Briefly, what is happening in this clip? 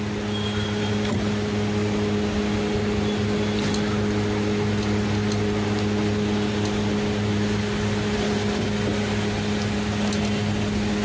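Electric tailoring sewing machine running, with a steady motor hum throughout.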